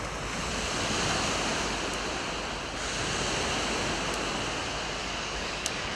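Surf washing on a shingle beach: a steady rushing noise that swells and eases twice, with a few faint ticks.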